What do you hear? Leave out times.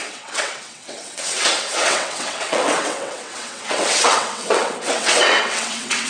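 A cardboard shipping box being opened by hand: flaps pulled open and packing pulled out.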